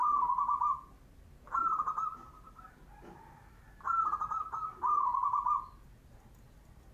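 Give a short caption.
Zebra dove (perkutut) cooing.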